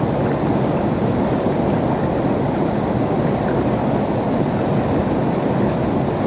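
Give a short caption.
Shallow river water flowing steadily over its rocky bed, a continuous even rush with no separate sounds standing out.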